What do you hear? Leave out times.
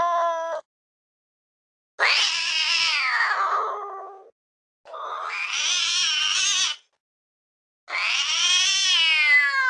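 Angry domestic cat yowling: four drawn-out, wavering calls separated by silence, the last one falling in pitch. These are the aggressive, threatening calls of an angry cat.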